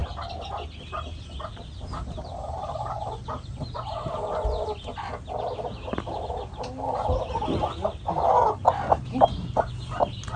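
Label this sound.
chickens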